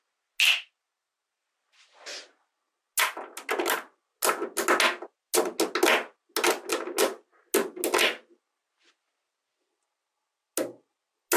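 Magnetic balls clicking as they snap and clack together while being pressed and folded into shape. It starts with a few lone clicks, then a dense, irregular run of sharp clicks from about three to eight seconds in, and two single clicks near the end.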